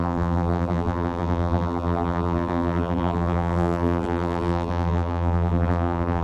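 Steady road traffic noise from passing vehicles.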